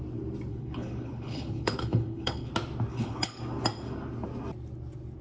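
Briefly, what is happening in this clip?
Dishes and cutlery clinking and knocking.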